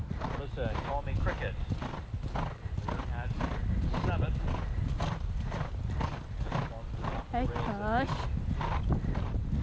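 A horse galloping on turf, its hoofbeats striking in a steady stride rhythm, with heavy wind rumble on the helmet camera's microphone.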